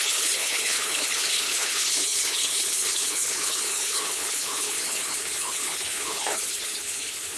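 Freshly added onion paste sizzling hard in hot mustard oil in an aluminium pressure cooker, stirred with a metal ladle. The hiss eases a little toward the end, and the ladle knocks against the pot a couple of times in the second half.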